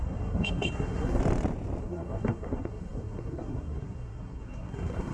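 Motorcycle engine running while riding a rough dirt road, with rumble from the road. Just after half a second in, a horn gives two short beeps.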